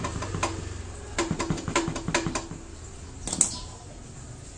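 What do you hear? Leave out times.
Ratchet wrench clicking in two quick runs as a bolt is turned, with a few separate sharp metal clinks.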